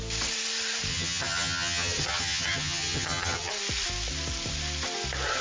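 A pan of tofu scramble with bacon and vegetables sizzling on the stove while tomatoes and herbs go in and a utensil stirs, clicking and scraping against the pan many times.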